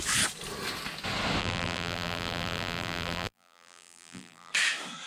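Rustling and sharp knocks of a handheld camera being moved, then a steady hiss that cuts off suddenly, followed by a single knock.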